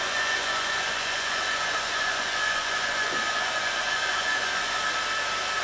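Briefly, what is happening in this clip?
Vertical milling machine running steadily, a constant motor and gear noise with a steady high whine.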